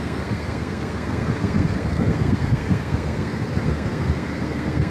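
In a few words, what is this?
ocean surf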